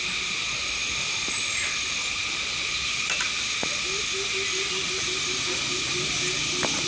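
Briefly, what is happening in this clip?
Steady chorus of insects such as crickets or cicadas, with a few sharp clicks and knocks.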